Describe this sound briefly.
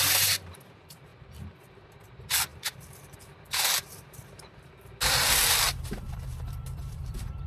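Kress cordless pole hedge trimmer cutting into a hedge in a run of short bursts: harsh hissing spells as the blades go through the branches, over a low motor hum, with quieter pauses between cuts.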